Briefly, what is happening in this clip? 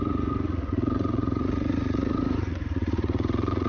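Honda CRF300L's single-cylinder four-stroke engine running under way on a trail ride, a steady pulsing note.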